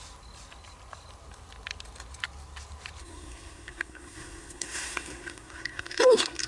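A knife blade working into the soft flesh of a large freshwater pearl mussel, a scatter of small clicks, then fingers rummaging and pulling the flesh apart. A short vocal exclamation with a falling pitch about six seconds in is the loudest sound.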